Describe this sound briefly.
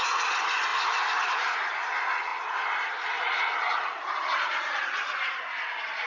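Radio-controlled model jet with a PST gas-turbine engine flying past.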